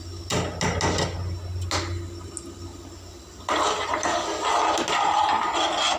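A spoon knocking a few times against an aluminium saucepan, then, from about three seconds in, stirring and scraping through simmering milk in the pan.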